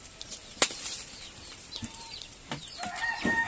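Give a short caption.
Wood fire crackling under a grill of fish, with a few sharp pops.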